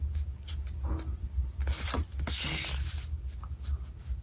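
Stiff cardstock picture cards sliding and rubbing against each other as they are handled and shuffled by hand. There are a few soft taps and one louder papery swish about halfway through.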